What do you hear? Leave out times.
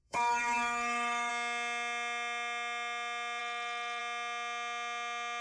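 Simplex 2901-9840 fire alarm horn, set off by the panel's drill switch, sounding one steady, continuous, loud buzzing tone.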